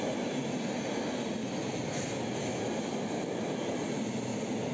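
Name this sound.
freight train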